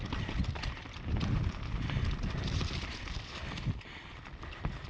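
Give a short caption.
Downhill mountain bike clattering over a rough, rocky trail at speed: a dense, uneven run of knocks and rattles from the frame, chain and tyres, with wind rumbling on the camera's microphone.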